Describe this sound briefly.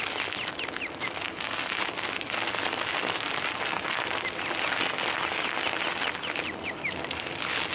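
Bicycle tyres rolling over a gravel path: a continuous crunching crackle of small stones under the wheels that swells and eases in waves as the ride goes on.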